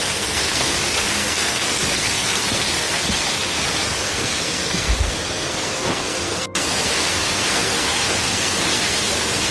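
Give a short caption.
Steady rush of a waterfall, a dense hiss of falling water.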